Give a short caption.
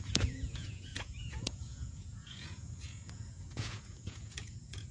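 Scattered small clicks and rustles of twine being handled and wound around a bamboo stake, with faint chirps in the background.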